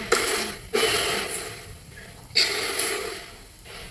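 A man breathing at a podium microphone between phrases of a speech: three short, noisy breaths with quiet between them.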